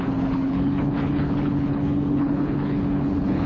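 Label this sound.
jet ski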